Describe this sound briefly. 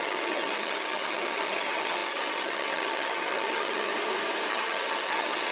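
Steady rush of airflow over the canopy of a Grob Astir glider in flight.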